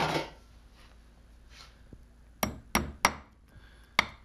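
A brief handling noise, then a hammer tapping a steel roll pin into the BCS walk-behind tractor's PTO shift linkage to lock the assembly together. There are three quick sharp taps a little past halfway and two more near the end.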